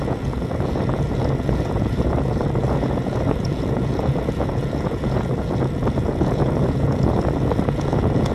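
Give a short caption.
Steady wind rush over the microphone of a handlebar-mounted bike camera, with road-bike tyres rolling on asphalt at about 29 km/h, and a low steady hum underneath.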